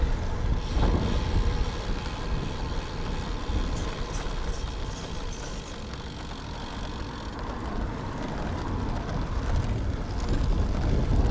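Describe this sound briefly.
Wind rushing over an action camera's microphone on a moving road bike.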